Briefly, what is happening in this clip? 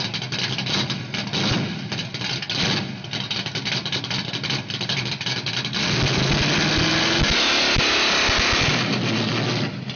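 Pickup truck's 496 big-block V8 running at low speed with a steady rumble.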